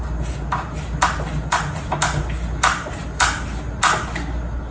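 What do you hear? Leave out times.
Hand screwdriver turning a screw into a door lock's latch plate.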